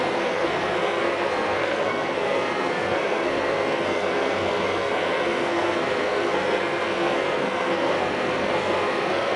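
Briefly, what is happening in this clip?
Semi-truck diesel engine running steadily.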